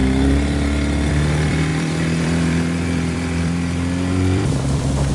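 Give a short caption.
A 40 hp outboard motor driving a boat under way.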